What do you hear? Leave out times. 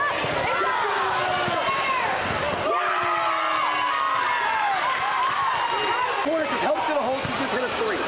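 Live sound of an indoor basketball game on a hardwood court: a basketball bouncing, many short sneaker squeaks, and players and spectators talking and calling out.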